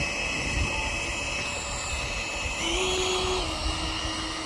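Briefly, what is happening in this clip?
Zeus RC model jet taxiing at low power.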